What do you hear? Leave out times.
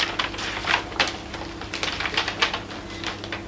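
Snorkel cutting template sheet and its masking tape crinkling and crackling in irregular small clicks as the sheet is pressed and smoothed against a car's front guard, over a steady low hum.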